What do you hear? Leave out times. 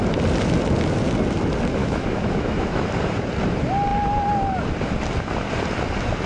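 Wind buffeting the microphone and water rushing past an inflatable towable ride being pulled across a lake at speed.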